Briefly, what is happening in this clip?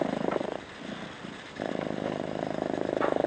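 Bengal kitten purring steadily while being stroked, the purr swelling and easing in a regular cycle.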